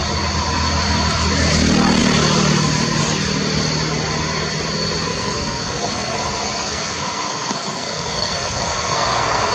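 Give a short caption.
Mirage 2000-5 fighter's single M53-P2 turbofan running on the ground.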